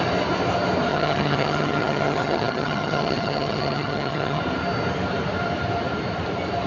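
Boeing 737-800's CFM56 jet engines running steadily at low power as the airliner taxis away, a continuous rushing noise with a high whine over it.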